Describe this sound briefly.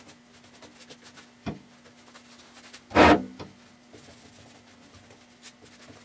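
Paintbrush rubbing thick black paint onto a metal bucket, short scraping strokes with scattered light knocks.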